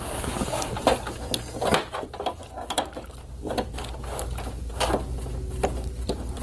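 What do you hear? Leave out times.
Scattered light clicks and taps of handling and movement at a workbench, over a steady low hum.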